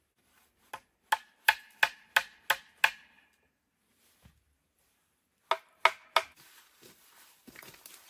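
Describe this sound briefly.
Quick series of sharp, ringing blows from a hand tool, chopping or hammering at shelter-building work.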